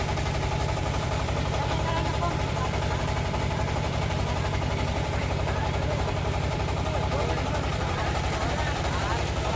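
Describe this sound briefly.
Engine of a wooden river boat running steadily under way, a constant low drone that holds unchanged throughout.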